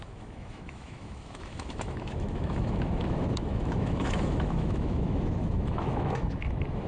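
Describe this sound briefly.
Wind rushing over a helmet-mounted camera on a mountain bike descending a forest trail, mixed with the tyres running over leaf litter and the bike rattling in sharp clicks and knocks.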